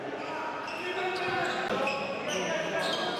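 Live sound of an indoor basketball game: the ball bouncing on the court among players' voices and shouts, echoing in the gym hall.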